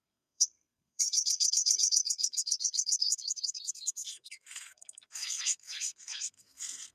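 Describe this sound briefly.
Olive-backed sunbird calling: a single sharp chip.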